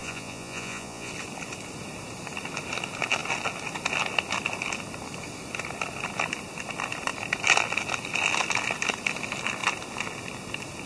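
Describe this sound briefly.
Small wood fire crackling in a metal backpacking stove, with crinkling as a packet is handled beside it. Fine irregular clicks run throughout.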